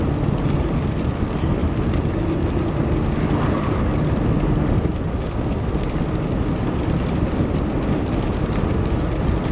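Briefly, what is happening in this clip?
Steady engine and tyre noise of a car being driven, heard from inside its cabin.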